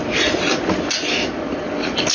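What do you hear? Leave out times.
Wooden chopsticks clicking and scraping against a bowl as food is shoveled into the mouth, with chewing. The clicks come irregularly and often all the way through.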